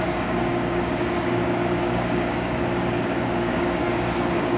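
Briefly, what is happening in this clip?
Inside a CAF-built MTR Airport Express train car: steady running noise with a constant low hum.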